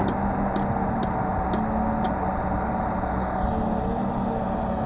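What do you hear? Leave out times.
John Deere 595D wheeled excavator's diesel engine running steadily under load as it digs and loads soil, with repeated knocks and clatter of earth, stones and the steel bucket.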